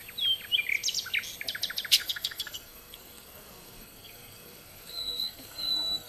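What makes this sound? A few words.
songbird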